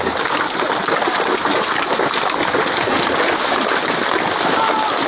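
Hooves of a group of horses walking on a stony lane: a dense, irregular patter of clops without a break.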